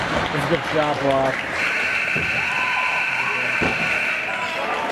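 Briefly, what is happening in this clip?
Ice hockey play in a rink: shouting voices and the odd sharp knock of stick or puck.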